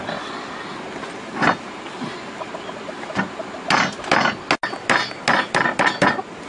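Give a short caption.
Cleaver chopping lemongrass stalks on a thick round wooden chopping block: one sharp knock.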